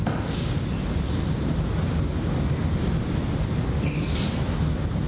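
Loud, steady rumbling noise with hiss, unbroken throughout, with no clear speech in it.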